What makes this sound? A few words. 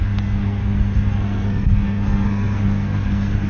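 mechanical hum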